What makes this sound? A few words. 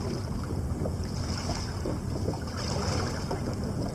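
water splashing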